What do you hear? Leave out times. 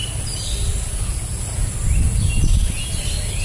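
Outdoor nature ambience.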